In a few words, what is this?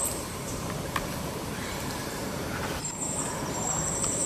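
insects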